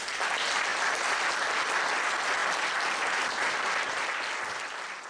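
A roomful of people applauding, starting suddenly and thinning out slightly near the end.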